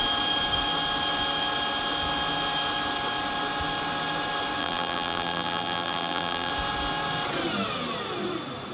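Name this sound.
lathe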